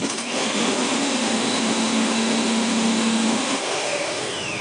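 A power drill spinning a Valeo 90-amp alternator by its pulley: a steady whine for about three and a half seconds, then winding down with falling pitch. The alternator is not charging with its original regulator, so it turns freely with no load on the drill.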